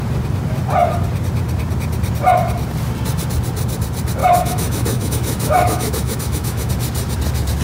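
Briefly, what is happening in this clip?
Brown colored pencil scratching on paper as it colours in a drawing.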